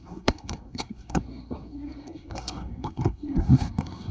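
Baseball trading cards handled by hand: faint, irregular clicks and rustles of card stock sliding and tapping against other cards.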